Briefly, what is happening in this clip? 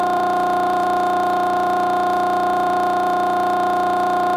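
A steady, unchanging drone of several held tones at different pitches, at a constant level throughout.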